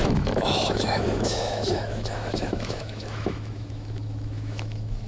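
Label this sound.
fish splash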